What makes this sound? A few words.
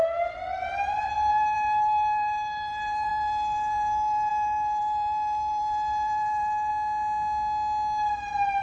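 siren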